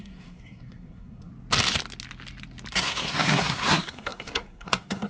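Thin plastic produce bags crinkling and rustling as fruit is handled and packed into a portable fridge's wire basket. There is a sharp crackle about one and a half seconds in, a longer stretch of crinkling around three to four seconds, and a few short clicks near the end.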